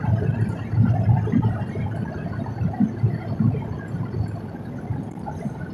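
Steady low drone of engine and tyre noise inside the cab of a 2001 6.6 L Duramax V8 turbodiesel dually pickup being driven.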